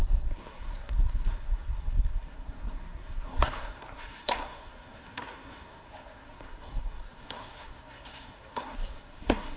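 Sharp knocks of a tennis ball on a clay court: three about a second apart in the middle, then two more near the end, over a low murmur of spectators.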